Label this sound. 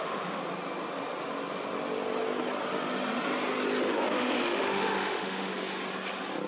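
traffic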